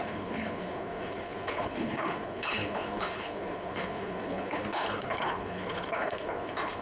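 Tableware being handled: scattered light clinks and knocks, with one ringing clink about two and a half seconds in, over a faint steady hum.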